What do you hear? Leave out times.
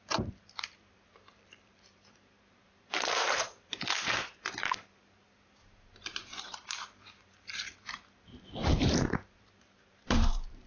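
Clear glittery slime being squeezed, poked and stretched by hand, giving sticky clicks, pops and crackles in irregular clusters with short pauses between them.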